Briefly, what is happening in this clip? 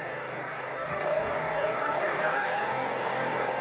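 A homemade surface grinder's spindle motor, its speed set by hand on a servo-tester knob.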